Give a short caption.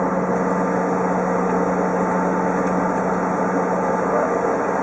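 Cabin noise of a Bombardier CRJ-700 taxiing, heard from inside: a steady hum from its rear-mounted turbofan engines and air system.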